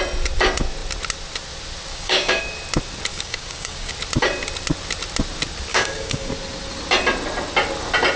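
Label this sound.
lighter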